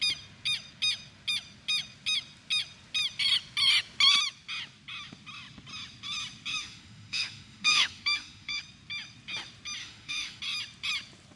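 Southern lapwings giving alarm calls: a fast series of repeated calls, about three a second, the birds defending their nest of eggs on the ground. Near the end a low rumble comes in and the calls quicken.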